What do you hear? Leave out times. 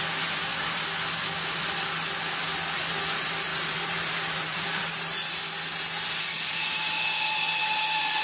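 Sawmill band saw running with its carriage moving a large camphor log past the blade: a loud, steady machine noise with a low hum.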